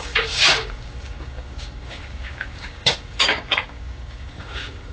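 Metal tools and parts clinking and knocking during under-car work: a few sharp clanks in the first second, then another cluster about three seconds in.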